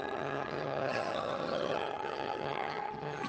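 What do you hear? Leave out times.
Futsal ball being kicked and bouncing on a sports-hall floor, with players shouting, all echoing in a large hall.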